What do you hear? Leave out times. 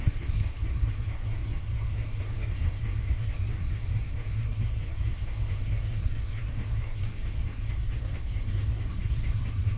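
A steady low hum, with faint scratching and light clicks as a cardboard model-kit box is handled.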